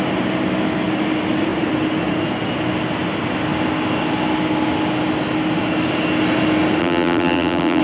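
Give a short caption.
Boeing 777 jet engines idling on the taxiway.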